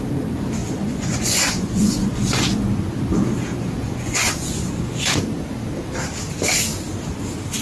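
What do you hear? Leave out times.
Thin paper booklets being handled and leafed through.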